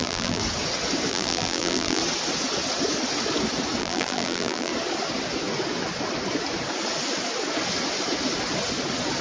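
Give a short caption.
Crab curry sizzling and bubbling in a wok over a wood fire: a steady hiss.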